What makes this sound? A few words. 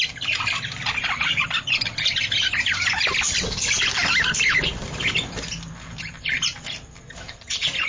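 budgerigar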